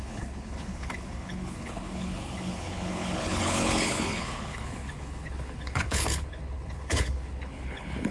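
Mitsubishi Strada's 2.5 DI-D four-cylinder turbodiesel idling, heard from inside the cab, with a brief swell in the middle. A few sharp knocks come in the last two seconds and are the loudest sounds.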